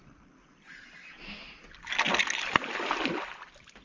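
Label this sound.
water splash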